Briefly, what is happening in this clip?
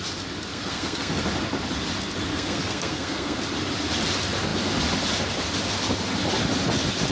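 Passenger train running at full speed, heard from an open window of a coach: a steady rush of wheel, track and air noise with the clickety-clack of wheels over rail joints.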